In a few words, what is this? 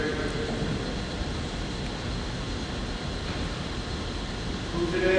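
voice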